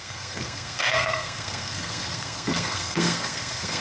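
Wooden spatula stirring fresh moringa leaves into tuna flakes frying in a metal wok: a steady sizzle, with sharp knocks of the spatula against the pan, the loudest about a second in and two more near the end.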